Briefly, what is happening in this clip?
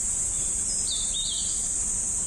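A steady, unbroken high-pitched insect chorus.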